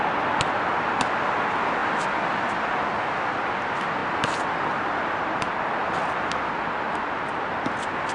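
Steady outdoor background hiss of distant traffic and wind, with a scattering of faint, sharp knocks at irregular moments.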